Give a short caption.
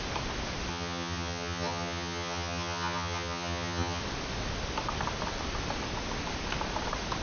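Computer keyboard keys being typed in short bursts of faint clicks, a few keystrokes at a time, over a steady hiss.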